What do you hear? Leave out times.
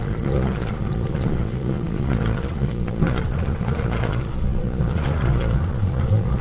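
Steady low outdoor rumble with a few faint ticks scattered through it.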